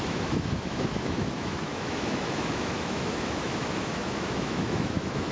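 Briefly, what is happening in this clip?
Ocean surf running continuously as large waves of 8 to 12 feet break and wash through, with wind buffeting the microphone.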